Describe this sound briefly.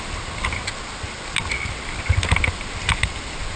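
A rock climber moving on granite: sharp clicks and knocks from harness gear and hands on the rock.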